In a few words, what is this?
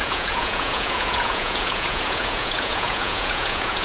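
camera trap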